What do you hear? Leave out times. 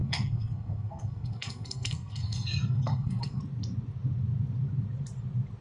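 Metal fork clinking and scraping against a stainless steel frying pan as fried potato slices are turned and lifted out. The clinks are scattered.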